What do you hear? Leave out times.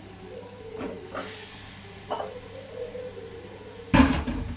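Mutton pieces going into a pressure cooker of masala.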